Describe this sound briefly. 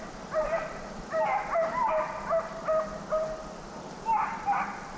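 Deer-hunting hounds baying, runs of quick bawls with short pauses between them, the sound of dogs running a deer's trail.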